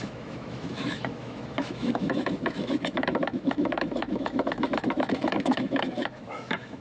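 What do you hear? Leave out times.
A flat wooden board rubbing back and forth over a cotton-ball roll on a wooden plank: the Rudiger roll friction-fire method, working the cotton to a smoulder.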